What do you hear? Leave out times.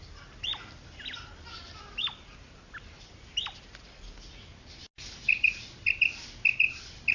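Bird chirps.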